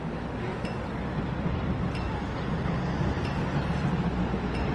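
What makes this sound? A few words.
traffic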